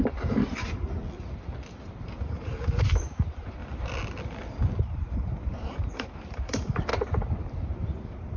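Scissors snipping small branches off a potted succulent, a few sharp clicks among soft rustling of gloved hands and leaves.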